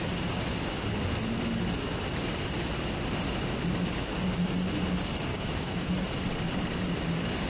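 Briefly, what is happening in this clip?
Steady hiss of room tone and recording noise with a faint low hum that comes and goes; no distinct knitting-needle clicks are heard.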